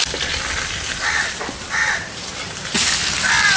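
Small fish sizzling hard in hot mustard oil, cut off abruptly under half a second in. Then comes a quieter stretch with crows cawing about three times.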